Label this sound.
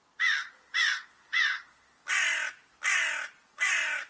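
crow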